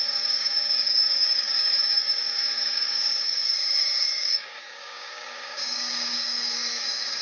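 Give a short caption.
Small Xtreme Challenge rotary drill with a fine bit engraving a glass wine bottle: a steady motor whine, with a louder, high grinding whine in three long stretches and two short quieter dips between them.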